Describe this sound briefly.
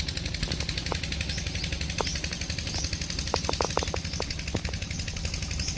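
An engine running steadily with a fast, even pulse.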